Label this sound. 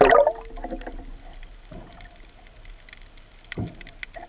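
boat engine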